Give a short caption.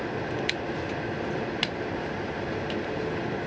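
Steady ventilation and air-conditioning hum inside the cabin of a stationary E4 series Max Shinkansen car, with a few sharp clicks.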